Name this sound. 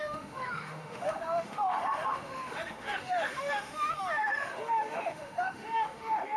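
voices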